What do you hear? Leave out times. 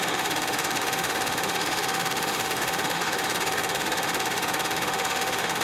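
Steady whirring noise with a constant mid-pitched hum.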